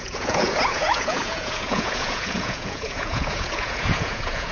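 Water splashing and churning in a backyard swimming pool as children thrash and kick their legs out of the water, with a few short children's shouts about a second in.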